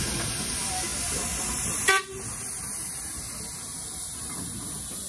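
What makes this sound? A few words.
steam roller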